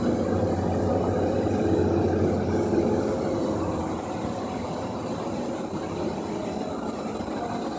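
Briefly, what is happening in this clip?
Dog-treat snack extruder line running, with powdered feed being fed into its hopper: a steady mechanical running noise with a thin, steady high whine over it.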